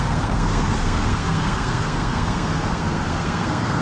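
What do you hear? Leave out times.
Steady city street ambience: traffic noise with a low rumble, with no single event standing out.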